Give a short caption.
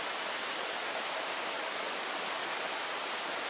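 Steady, even hiss picked up by a camera submerged in a swimming pool: water noise mixed with microphone hiss, with no distinct splashes or strokes standing out.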